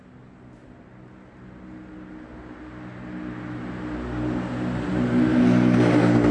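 A motorcycle engine approaching along the street, growing steadily louder from about one and a half seconds in and loudest near the end.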